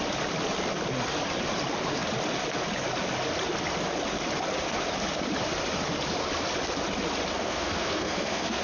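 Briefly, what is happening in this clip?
Shallow stream running over stones through a small riffle: a steady, even rush of flowing water.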